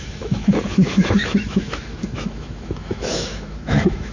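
A man laughing briefly in a quick run of short bursts, then two sharp breaths.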